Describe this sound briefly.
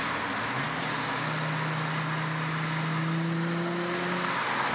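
Car engine and exhaust in city driving, heard from inside a car's cabin.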